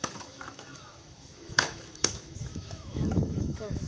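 Plastic bottle clacking against concrete as it is flipped and lands: one sharp hit about a quarter second in, then two more in quick succession just before halfway. A low rumble follows near the end.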